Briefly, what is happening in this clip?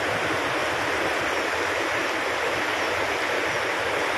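Water rushing steadily over the crest of an overflowing anicut (small concrete check dam), a constant even rush with no breaks.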